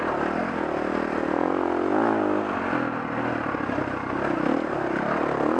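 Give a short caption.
Dirt bike engine running on a trail ride, its pitch rising and falling with the throttle.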